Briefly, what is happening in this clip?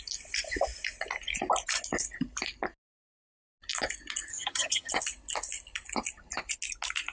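A cat eating raw meat strips, close-miked.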